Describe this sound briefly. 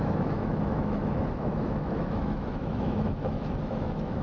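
A car driving on a paved road.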